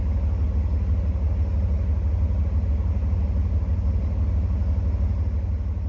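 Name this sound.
diesel locomotive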